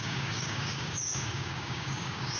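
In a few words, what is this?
bird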